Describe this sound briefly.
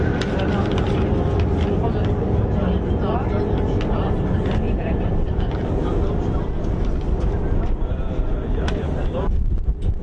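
Wind buffeting the microphone over the low, steady rumble of a harbour ferry under way.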